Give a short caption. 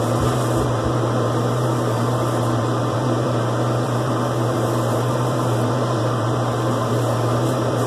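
Steady low electrical hum over a constant hiss, unchanging throughout.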